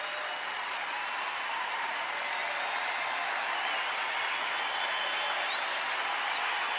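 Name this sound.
applause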